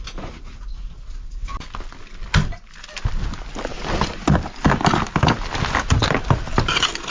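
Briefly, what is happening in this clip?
Ice climbing: irregular sharp strikes of ice tool picks and crampons into waterfall ice, with climbing hardware such as ice screws and carabiners clinking and jangling between strikes.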